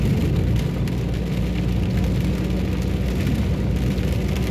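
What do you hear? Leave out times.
Rain on a moving car and tyres on a wet road, with a steady low rumble of engine and road noise, heard from inside the car.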